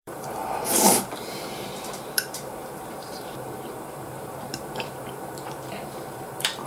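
A person eating with a metal spoon: a loud noisy mouthful about half a second in and another near the end, with a few sharp clicks of the spoon against the dish in between, over a steady low hum in the room.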